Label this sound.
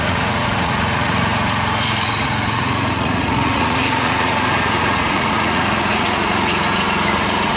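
walk-behind tractor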